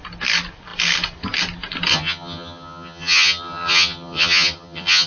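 Socket ratchet clicking in short bursts, about every half second with a pause near the middle, as it is swung back and forth to run down the cylinder head nuts.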